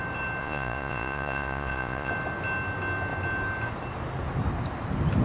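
A locomotive's five-chime Nathan K5LA air horn sounding from down the line, held steady and cutting off about three and a half seconds in. A low rumble runs beneath it and swells near the end.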